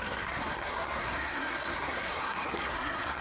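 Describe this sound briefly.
A helicopter of the Airbus AS350 A-Star type hovering low over the snow as it comes in to land: a steady turbine-and-rotor drone with a fine, even rotor chop.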